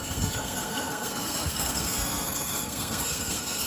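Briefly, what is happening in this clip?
1935 Primus 71 petrol stove flaring with big yellow flames as it is lit, a steady rumbling burn.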